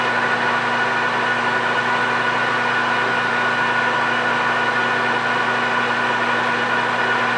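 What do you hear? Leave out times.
PM1660 manual engine lathe running steadily at 600 RPM, a constant machine hum with several steady tones.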